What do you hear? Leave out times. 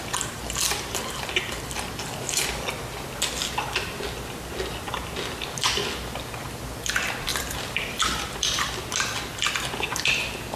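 Close-up chewing and crunching of loaded Flamin' Hot Doritos nachos.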